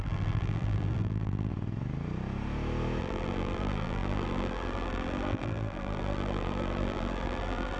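BMW F850GS parallel-twin engine through its stock exhaust, heard from the rear of the bike while riding. It pulls with the pitch climbing, then gets a brief sharp interruption about five seconds in, typical of a quickshifter upshift, and then runs fairly steady. Revs stay moderate because the engine is still being run in.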